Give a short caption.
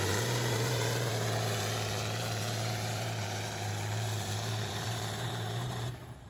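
International 1066 tractor's diesel engine running flat out under heavy load as it drags a pulling sled, its pitch dropping in steps as it lugs down.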